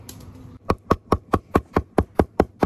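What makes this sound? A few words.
knife chopping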